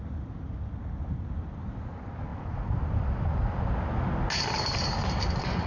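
Chains of a disc golf basket jangling as a putt strikes them and drops into the basket, starting suddenly about four and a half seconds in and rattling for just over a second, over a steady low outdoor rumble.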